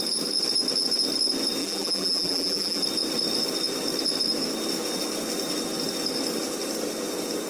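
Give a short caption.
Metal lathe running with its tool taking a light blending cut on a welded clutch hub.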